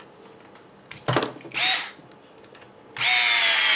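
Cordless drill-driver with a hex bit driving screws into a plastic RC car chassis: a knock, a short burst about two seconds in, then a steady run with a high motor whine from about three seconds in.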